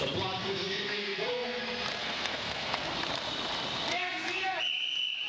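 Voices and crowd noise in a roller-rink arena, with a dense rumble of noise through the middle. About four and a half seconds in, a referee's whistle starts a single long, steady blast.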